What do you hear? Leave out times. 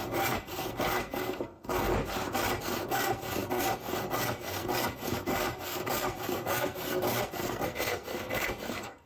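Handsaw rip-cutting a walnut board along its grain: steady back-and-forth rasping strokes, broken by a few short pauses.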